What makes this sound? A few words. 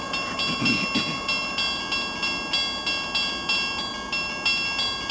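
crossing bell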